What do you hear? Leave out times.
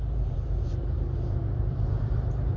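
Approaching freight train's diesel locomotives, a low steady rumble with a faint steady hum, growing slowly louder as the train draws near.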